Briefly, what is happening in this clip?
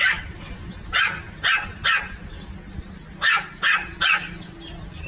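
Puppy barking in short, high-pitched yaps, in runs of three to five with pauses between.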